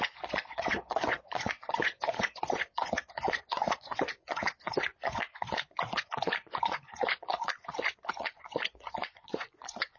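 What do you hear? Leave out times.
A black Labrador eating, close up.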